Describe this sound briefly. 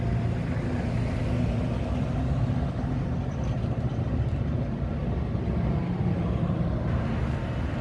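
Metra bilevel commuter cars rolling past along the platform, a steady loud rumble of steel wheels on rail.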